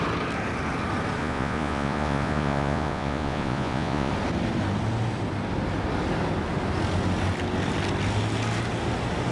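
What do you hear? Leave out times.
Steady street traffic: car and auto-rickshaw engines running and driving past on a busy city road.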